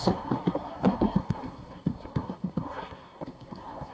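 Rapid, irregular light clicks, several a second, thinning out after about three seconds: a computer mouse clicking repeatedly on a calculator emulator's arrow key to step the zoom-box cursor.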